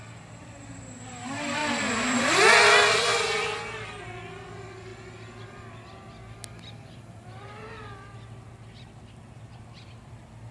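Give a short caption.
Small drone's electric motors and propellers whining, the pitch rising and falling as the throttle changes.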